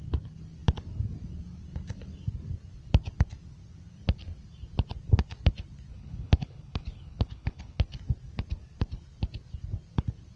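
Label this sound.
phone typing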